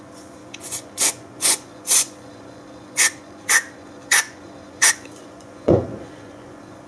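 Aerosol spray can giving eight short puffs into an airgun regulator, four then four, followed by a single sharp knock about five and a half seconds in.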